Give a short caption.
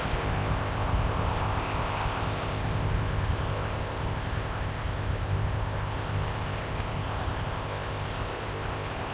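RS-25 liquid-hydrogen/liquid-oxygen rocket engine (developmental engine E0525) firing at full run during a static hot-fire test. It makes a steady, dense rushing roar with deep rumble, swelling and easing slightly in level without a break.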